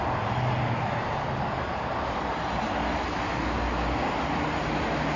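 Steady city street noise of passing traffic, with a low engine hum running under it.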